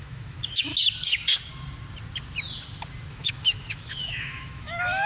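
High-pitched animal squeaks and chirps, loudest in a quick cluster about half a second in, followed by several falling whistle-like calls and a short wavering call about four and a half seconds in.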